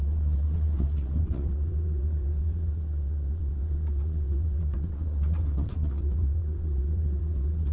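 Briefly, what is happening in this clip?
Kobelco amphibious excavator's diesel engine running steadily under load, heard from the cab, with a steady hydraulic hum.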